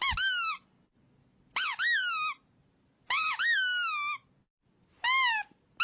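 A run of five high-pitched squeaks, each a quick rise then fall in pitch, about one every second and a half. The last begins near the end and is held longer at a steady pitch. It is a sound played to dogs to see how they react.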